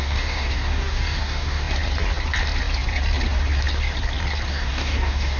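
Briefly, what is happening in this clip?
Meat sizzling and crackling faintly on a grill over a smouldering LiPo battery, a soft hiss dotted with small ticks, under a steady low rumble of wind on the microphone.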